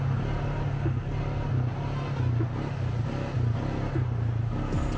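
ATV engine running under way, its low drone shifting a little in pitch as the throttle changes.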